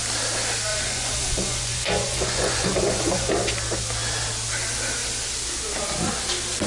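A plastic water heater access door on a travel trailer's side being unlatched and opened: a few light clicks and knocks over a steady low hum.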